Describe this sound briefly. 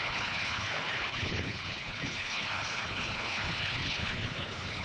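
Boeing 737 jet engines running at taxi power as the airliner taxies after landing.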